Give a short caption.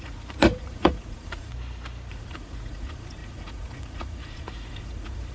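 A plate set down on a low table.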